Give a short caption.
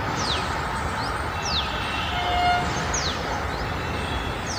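A bird calling.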